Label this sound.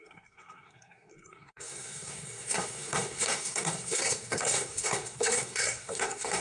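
ladle in pot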